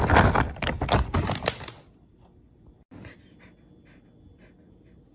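A plastic dog-treat pouch crinkling loudly as it is handled, in many irregular crackles. These stop about two seconds in, leaving only faint light taps.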